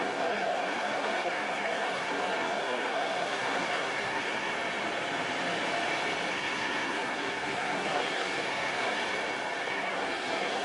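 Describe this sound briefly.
Passenger coaches of an express train hauled by an EU44 Husarz (Siemens Taurus) electric locomotive running past at speed: a loud, steady rolling rush of wheels on rail with a fading whine.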